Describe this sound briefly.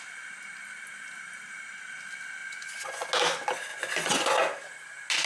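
Dishes and utensils clinking and knocking at irregular intervals.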